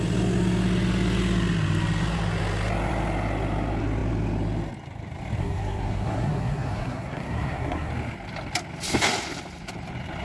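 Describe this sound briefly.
Bobcat backhoe loader's diesel engine running, its pitch stepping up and down as it drives and works the loader.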